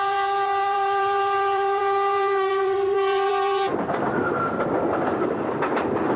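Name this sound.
train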